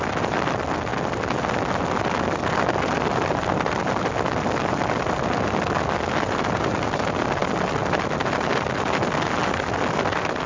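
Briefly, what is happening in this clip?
High-speed outboard motorboats running flat out, with wind rushing over the microphone: a steady, loud rushing roar.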